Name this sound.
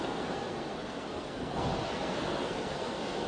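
ocean waves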